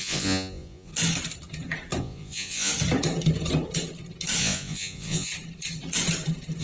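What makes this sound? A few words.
bicycle drivetrain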